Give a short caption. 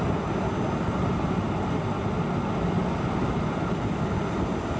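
Honda Step WGN e:HEV hybrid powertrain (2.0-litre four-cylinder engine and electric drive motor) heard from inside the engine bay while cruising at about 60 km/h: a loud, steady drone with a thin high-pitched electric motor whine on top.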